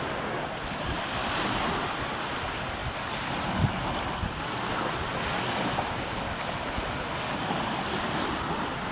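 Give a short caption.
Small sea waves washing over shore rocks and sand.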